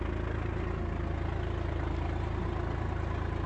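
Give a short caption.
Hattat 240S tractor's diesel engine running steadily as the tractor is driven over rough grass, heard close up from the driver's seat.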